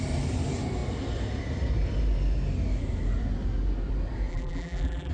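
Deep, rolling train rumble of a Disney dark ride, growing louder about one and a half seconds in.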